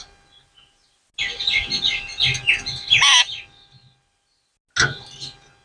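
Rose-ringed parakeet (Indian ringneck) calling: a quick run of short chirps from about one and a half seconds in, ending in one loud harsh screech, then another short burst of calls near the end.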